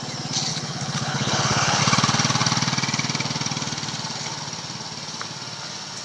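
An engine passing by: its fast, even running grows louder to a peak about two seconds in, then fades away.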